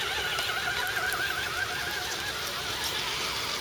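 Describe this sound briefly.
Small electric motors and geartrains of RC scale trucks whining, the pitch rising and falling with the throttle, with scattered clicks.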